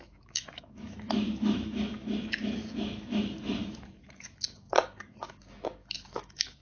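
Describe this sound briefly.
Close-miked mouth sounds of a person eating roast chicken and rice by hand: chewing and biting.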